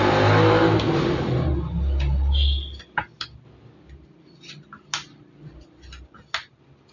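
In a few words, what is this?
tarot cards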